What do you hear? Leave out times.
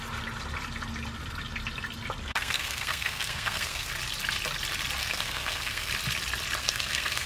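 Fish steaks frying in oil in a frying pan.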